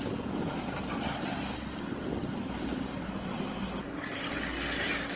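John Deere hydraulic excavator's diesel engine running steadily while it tears at a building's canopy, with a burst of higher crunching and cracking noise about three and a half seconds in.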